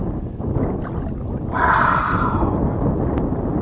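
Wind buffeting the microphone and water against a kayak, a steady low rumble, with a short rushing noise about two seconds in.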